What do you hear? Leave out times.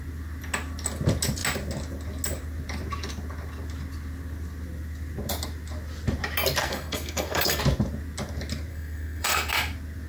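Dillon RL550B progressive reloading press being worked by hand while loading .223 ammunition: irregular metallic clicks and clinks of the shellplate being indexed, the handle cycling and brass cases and bullets being handled, with a few louder clanks scattered through.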